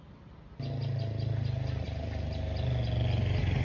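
A motor vehicle engine running close by. It starts abruptly about a second in and grows louder toward the end.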